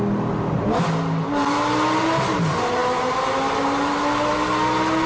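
A 1.7-litre turbo car engine accelerating hard through the gears in a tunnel, heard from inside the cabin: the pitch climbs, falls sharply at an upshift about two and a half seconds in, then climbs again until the next shift at the end. A burst of hiss comes about a second in.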